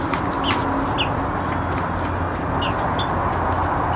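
Young chickens (pullets) giving a few short, high, falling peeps every second or so, over a steady background hiss.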